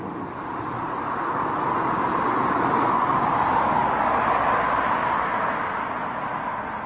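Noise of a passing vehicle swelling to a peak about three to five seconds in and then fading away.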